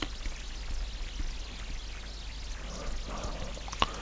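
Steady faint hiss of microphone and room noise, with a few soft computer-keyboard keystrokes, one clear click near the start.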